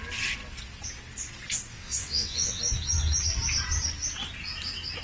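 A small bird chirping: from about two seconds in, two quick runs of short, high chirps, several a second, with a brief break between them. A few soft clicks of food and packaging being handled come before it.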